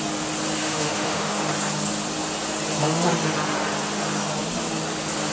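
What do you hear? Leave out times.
Miele canister vacuum cleaner running with an EB01 electric powerhead fitted: a steady motor hum with several held tones under a strong high hiss of rushing air.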